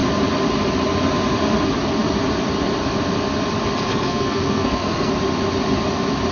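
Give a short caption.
Newly replaced draft inducer motor of an ICP gas furnace running nice and strong with the gas burners lit: a steady rushing noise with a steady hum held at one pitch.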